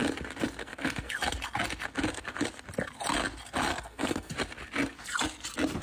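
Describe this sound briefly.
Hard ice being bitten and chewed close to the microphone: a dense, irregular run of sharp cracks and crunches, with heavier bursts now and then.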